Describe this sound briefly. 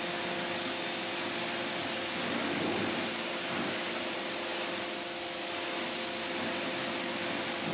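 Stihl pressure washer running steadily with its rotary turbo nozzle, the pump's hum under the hiss of the water jet spraying the wall.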